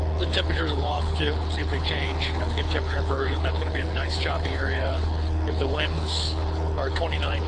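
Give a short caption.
Cessna 172's piston engine and propeller droning steadily at climb power, heard inside the cockpit just after takeoff.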